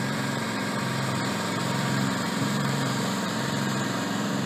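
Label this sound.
lawn mower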